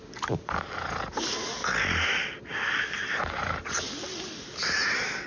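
A Siberian husky breathing noisily with its nose pressed into the bed: a series of hissy breaths about half a second each, the loudest about one and a half seconds in. The blocked nose is what makes the breathing sound odd.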